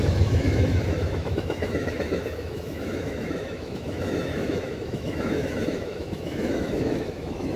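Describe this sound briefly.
Amtrak passenger train passing at speed.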